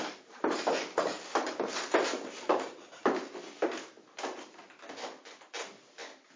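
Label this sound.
footsteps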